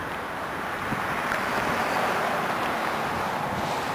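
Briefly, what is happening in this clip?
A vehicle passing on the road bridge.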